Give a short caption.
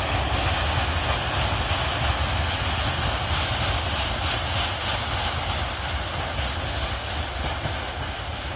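Freight train of covered hopper wagons rolling on the rails, a continuous rumble of wheels on track that fades steadily as the train moves away.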